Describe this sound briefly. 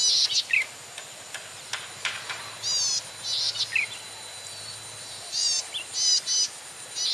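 Small birds chirping in short bursts, about six phrases of quick, repeated, falling high notes, over a low steady outdoor background with a faint thin high tone.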